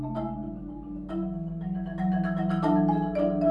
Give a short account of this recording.
Bumerang band (Zagreb, HR), gig. You can hear marimbas and various percussion instrument in a medieval solid rock amphitheater with a wooden roof. recording setup:omni, Marantz PMD 620 - portable SD/SDHC card recorder